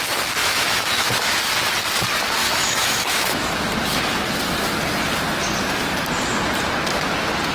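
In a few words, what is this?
rain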